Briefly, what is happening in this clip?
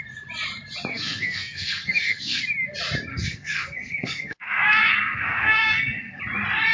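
Birds calling.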